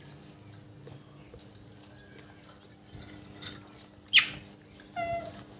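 Rhesus macaque calls: a sharp squeak that drops quickly in pitch, then a short higher-pitched call about a second later, after a few crackling clicks.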